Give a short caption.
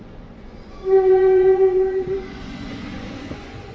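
A single blast on one steady pitch from the horn of the departing Intercity Mk3 train, sounded from the leading Mk3 Driving Van Trailer.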